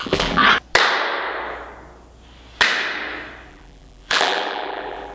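Sharp hand slaps of high-fives, about a second and a half apart, the third one doubled, each echoing and fading over a second or so in a bare room.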